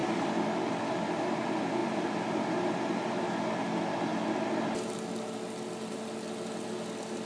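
Pot of green beans at a rolling boil, water bubbling steadily; about four and a half seconds in it gives way to sliced smoked sausage sizzling in a frying pan.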